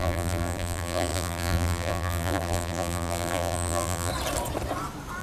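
Hand kneading and squeezing freshly minced raw meat, a wet, irregular squelching. Faint bird chirps come in near the end.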